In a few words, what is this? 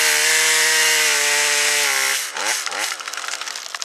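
chainsaw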